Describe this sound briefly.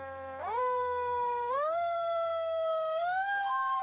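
Fire engine pulling away with its siren on. The tone sags slowly.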